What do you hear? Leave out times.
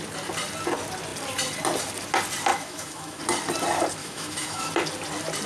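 Chicken masala gravy sizzling in a nonstick frying pan while a spatula stirs it, with many sharp taps and scrapes of the spatula against the pan.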